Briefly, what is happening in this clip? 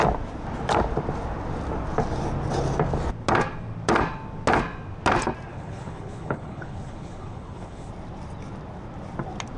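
A knife chopping through rib meat onto a wooden cutting board. A few spaced strikes come first.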